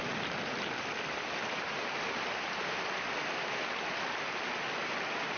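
Large audience applauding steadily, a dense, even clatter of many hands clapping.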